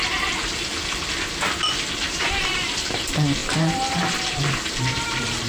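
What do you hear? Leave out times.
Oil sizzling steadily as food fries in a pan over a wood-fired clay stove. A few sharp knocks break through.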